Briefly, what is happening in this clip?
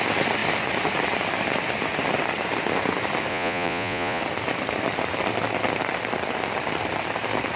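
Heavy rain falling steadily on pavement and foliage.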